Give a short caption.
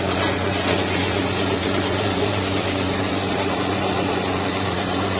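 Electric meat grinder's motor running with a steady hum while its auger grinds Oreo cookies, with short crunches now and then as cookies are crushed.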